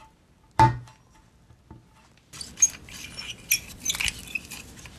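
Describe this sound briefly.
Small metal parts of an oil lamp clinking and tapping against each other and a hard surface.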